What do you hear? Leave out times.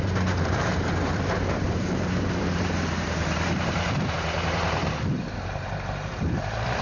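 LB7 Duramax 6.6-litre turbo-diesel of a Chevrolet Silverado dually pushing snow with a Western V-plow.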